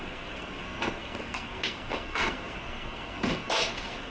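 Gear sets and shift forks of a K-series manual transmission being wrestled into place in the gearbox case: a series of sharp metal clicks and knocks, the loudest two about three and a half seconds in.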